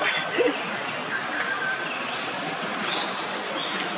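Outdoor forest ambience: a steady hiss, with a short high call repeating about once a second and a brief lower sound about half a second in.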